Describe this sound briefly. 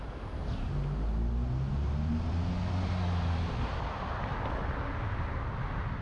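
A car engine accelerating.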